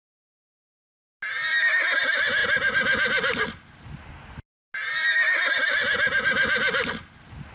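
Horse whinnying: the same long neigh is heard twice, starting about a second in. Each neigh has a quavering pitch, lasts a bit over two seconds and ends in a softer breathy trail.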